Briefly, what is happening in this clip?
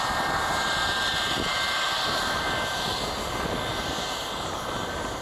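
Boeing 717's two rear-mounted Rolls-Royce BR715 turbofans at high power for takeoff: a steady jet rush with a faint whine.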